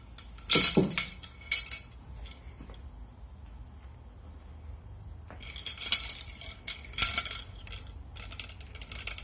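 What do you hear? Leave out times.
A metal cleaning rod clinking and knocking against steel shotgun barrels as a pad is pushed through the bore and the rod is handled.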